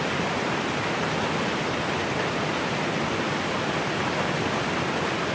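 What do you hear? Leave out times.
Waterfall pouring down a rock face and splashing over boulders below: a steady, unbroken rushing of water.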